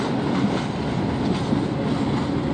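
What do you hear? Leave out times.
Freight train wagons rolling past close by, their steel wheels clattering over the rail joints in a steady clickety-clack.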